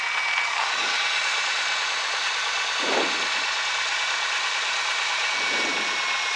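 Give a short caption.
Cessna 172's engine and propeller running at low taxi power, heard from inside the cockpit as a steady drone with a faint, thin high whine over it.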